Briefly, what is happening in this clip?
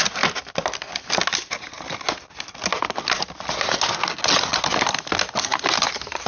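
Cardboard and plastic toy packaging being handled and opened: dense, irregular crinkling and rustling with sharp crackles.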